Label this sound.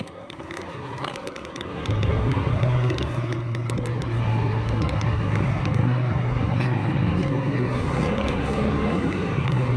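scooter engine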